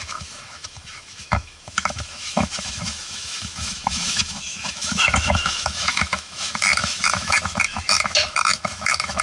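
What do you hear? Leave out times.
Ratchet spanner clicking in quick strokes under the truck's front axle.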